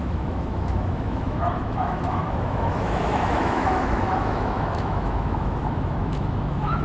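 A dog yipping in short bursts, about one and a half seconds in and again near the end, over a steady low rumble of street traffic.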